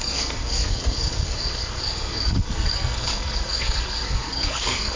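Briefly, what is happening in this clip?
Water sloshing and dribbling as a Bernese Mountain Dog wades and noses about in a shallow plastic wading pool.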